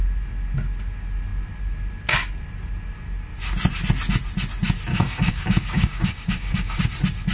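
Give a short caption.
Two sharp clicks.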